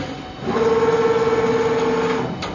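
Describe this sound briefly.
CNC sheet-metal panel bender working through a folding cycle on a stainless steel sink box.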